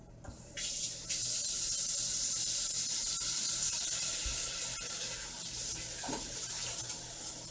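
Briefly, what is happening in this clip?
Dishes and utensils clinking as they are put into a kitchen sink.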